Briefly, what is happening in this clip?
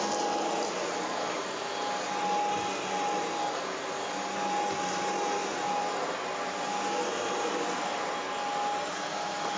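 Shark Stratos corded stick vacuum running on carpet, its floor head pushed back and forth.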